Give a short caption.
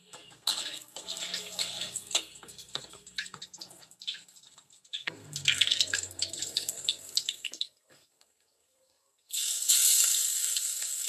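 Cooking oil sizzling in a hot aluminium wok and frying pan.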